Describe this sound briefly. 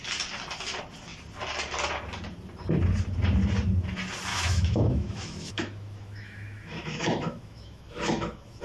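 Paper pattern rustling as it is lifted off the fabric, and block pattern weights set down on the cutting table with two knocks.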